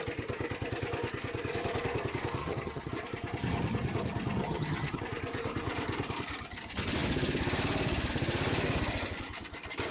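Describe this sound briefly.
Small engine of a custom ride-on garden tractor running as it drives along, its speed rising and falling several times.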